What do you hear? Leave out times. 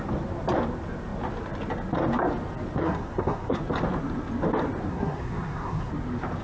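Scattered knocks and clatter of a van's front radiator core support being worked loose by hand, a dozen or so separate knocks at uneven intervals.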